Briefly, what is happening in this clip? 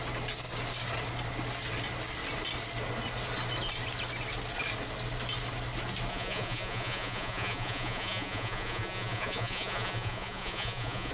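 Small toy gear motors of a miniature wheat-sieving machine running with a steady hum, while wheat grains rattle across its wire-mesh sieve in a dense stream of small ticks.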